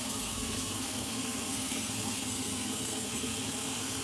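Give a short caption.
Tap water running steadily into a sink while a face is washed with cleansing foam.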